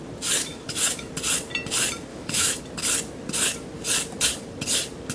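A carrot being shredded into thin strips on a handheld julienne grater: rasping strokes at an even pace, about two a second.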